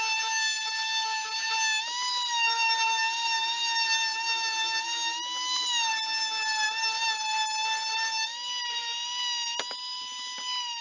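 Electric palm sander running on a wooden board: a steady, high-pitched motor whine whose pitch lifts briefly now and then as the pressure on the board changes.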